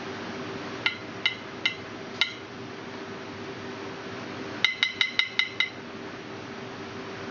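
A metal spoon tapping with short, bright clinks as mint oil is shaken off it: four taps about half a second apart, then a quick run of about seven taps around four and a half seconds in. A steady ventilation hum runs underneath.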